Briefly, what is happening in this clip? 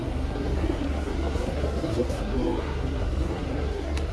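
Double-decker bus in motion heard from the upper deck.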